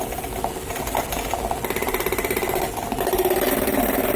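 Rechargeable handheld milk frother, a damaged one held together with tape, buzzing with a fast pulse. It cuts out at the start with only a few clicks, then sputters back about one and a half seconds in, breaks off briefly, and runs steadily for the last part. The stalling is the sign of its fault; once it runs steadily it is back to its normal sound.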